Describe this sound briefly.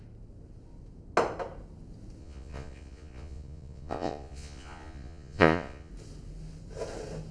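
Kitchen cupboard being opened and closed and crockery being handled on the counter.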